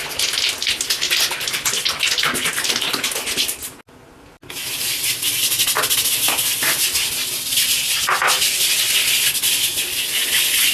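A brush scrubbing a wet pebble-tile shower floor covered in cleaning powder, a dense rapid scratching. It breaks off briefly about four seconds in, then carries on as a steadier hiss with a few sharp clicks.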